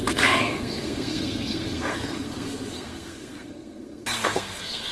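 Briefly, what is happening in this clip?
Outdoor forest ambience.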